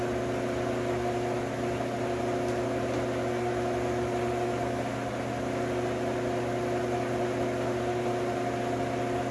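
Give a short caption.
Steady hum of a running electric shop fan.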